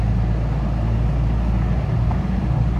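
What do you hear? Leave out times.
A truck's engine runs steadily with tyre and road noise, heard from inside the cab while driving along a dirt road. There is a constant low engine hum under a rushing haze.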